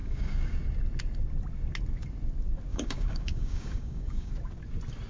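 Steady low rumble of wind on the microphone aboard a drifting boat, with a few sharp clicks and taps in the middle as a speckled trout is unhooked and handled.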